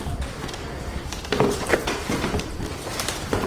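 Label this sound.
footsteps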